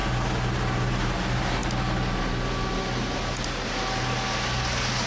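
A catamaran's engines running steadily under way, heard from inside the cabin as a constant low hum.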